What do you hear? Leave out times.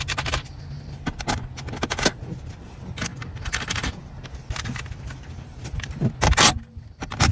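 Hands handling car speaker wiring and its plastic connector under a rear deck: light rustles and clicks.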